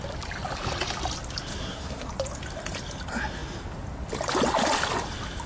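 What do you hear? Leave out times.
Water trickling and dripping off a large mirror carp and its wet sling as it is lifted from shallow lake water.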